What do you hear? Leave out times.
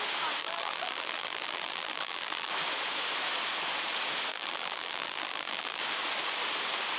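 Small waterfall cascading over rock: a steady, even rush of falling and splashing water.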